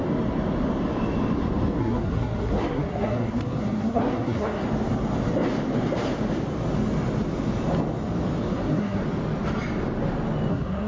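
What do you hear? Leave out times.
R32 subway train pulling into an underground station platform: a loud, steady rumble of steel wheels on rail with a few clacks over the rail joints.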